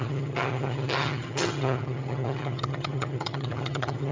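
Typing on a smartphone: a run of small, quick taps and clicks, thicker toward the end, over a steady low room hum.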